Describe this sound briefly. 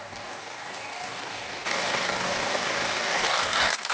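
Car engine running at a low steady idle while its tyre rolls onto a plastic toy fire truck.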